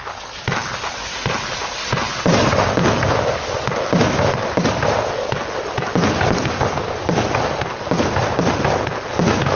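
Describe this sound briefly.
A 25-shot 25 mm firework barrage firing: a continuous rushing hiss of silver tourbillion spinners, with many sharp bangs and pops from the shots and the red blink breaks, crowded closely together.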